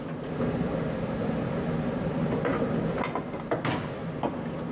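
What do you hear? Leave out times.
Scattered wooden knocks and clicks as the wooden cover board above a church organ's pedalboard is handled and lifted off, exposing the pedal trackers.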